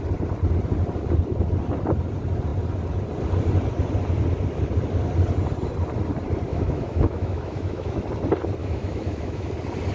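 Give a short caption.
Wind buffeting the microphone over the steady low rumble of a ship under way and the rush of its churning wake.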